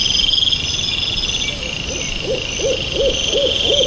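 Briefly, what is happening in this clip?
Night insects chirping in steady, evenly repeating high pulses.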